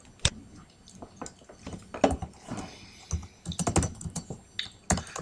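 Typing on a computer keyboard: irregular key clicks with short pauses between runs.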